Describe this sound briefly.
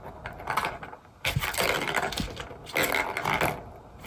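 Irregular plastic clicks, taps and rattles as a kitten bats at a tiered plastic ball-track tower toy and sends its ball rolling around the track.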